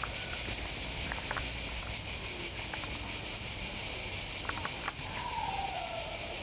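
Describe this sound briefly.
A dense insect chorus shrilling continuously at a steady level, a high, unbroken buzz without pauses.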